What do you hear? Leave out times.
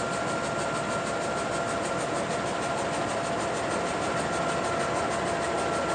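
Engine of a GE CM20EMP (CC206) diesel-electric locomotive running steadily, heard close to its radiator and engine-room grilles.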